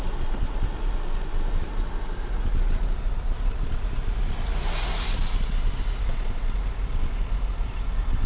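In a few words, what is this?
car wind noise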